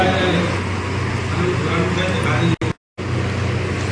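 Indistinct voices over a steady low hum, with the sound cutting out completely for about a third of a second near three seconds in.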